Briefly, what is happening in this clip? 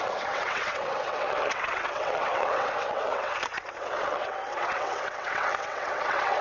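Skateboard wheels rolling on concrete, a steady rolling noise with a few short dips.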